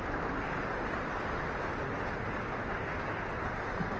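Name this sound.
applause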